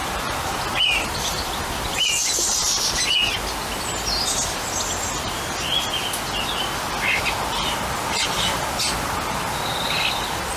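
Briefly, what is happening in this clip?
European goldfinches calling.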